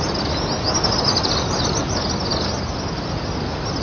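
Outdoor nature ambience: a steady background hiss with continuous high-pitched chirping trills.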